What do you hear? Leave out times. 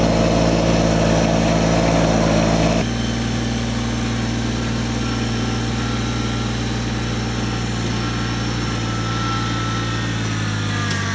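Kubota BX2360 compact tractor's small three-cylinder diesel engine running steadily.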